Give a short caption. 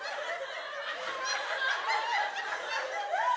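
Several people laughing and chuckling together, dying away gradually.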